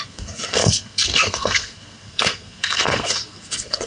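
A hardback picture book being handled and its page turned: several short paper rustles and light knocks and clicks.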